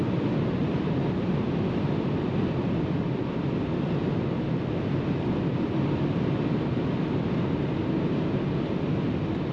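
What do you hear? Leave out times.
Steady running noise of a Mercedes-Benz E 200 (W211) petrol saloon driving at autobahn speed: the four-cylinder engine's drone blended with tyre and wind noise, holding an even level throughout.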